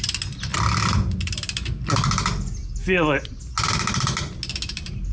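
Rapid clicking in short bursts as the rear hub's spindle nut on a Ford F350 Super Duty is tightened with a long torque wrench. The clicking is the ridged locking spindle nut ratcheting over its ridges as it turns.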